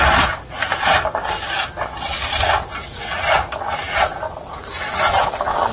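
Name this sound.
berry picker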